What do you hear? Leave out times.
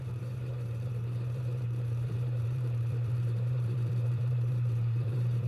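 Computer hard drive heard through a phone resting on it.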